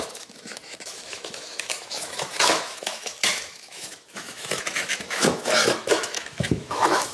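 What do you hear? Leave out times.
Cardboard of a flat-pack furniture box being torn open and pulled apart by hand: irregular tearing, crinkling and scraping of cardboard.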